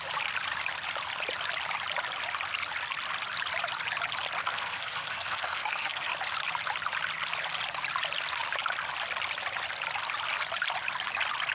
Soundscapes > Nature
flood stream 2 - black river - 01.16.26
The sound of a stream formed from the river flowing past its bank.
river, stream, water